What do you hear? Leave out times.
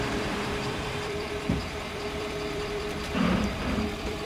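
Pickup truck engine idling steadily, with a few short bumps.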